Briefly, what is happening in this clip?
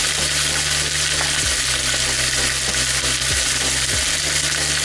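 Meat frying in a pan, sizzling steadily, with a few scrapes and clicks of stirring.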